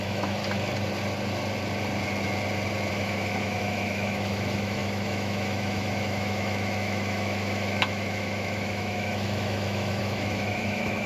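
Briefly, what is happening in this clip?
Homemade electric mini excavator's hydraulic drive humming steadily as its root-ripper tooth tears at tree-stump roots in the soil.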